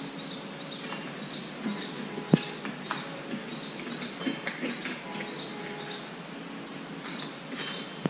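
A bird chirping: short high chirps repeated two or three times a second, pausing for a couple of seconds midway. Under them are faint handling noises and a sharp click about two and a half seconds in.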